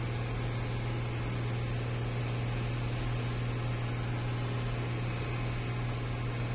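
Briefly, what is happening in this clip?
Mercedes-Benz 1114 truck's OM 366 inline-six diesel engine running steadily under load, pulling in fifth gear at about 1,500 rpm, heard from inside the cab as a constant drone.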